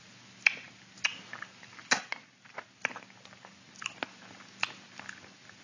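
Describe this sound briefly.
Mouth sounds of a man eating a Warheads extreme sour hard candy: scattered sharp clicks at irregular intervals as he works the candy in his mouth.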